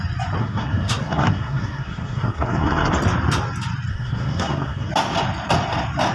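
Low rumble of wind buffeting the microphone, with scattered sharp clicks and knocks.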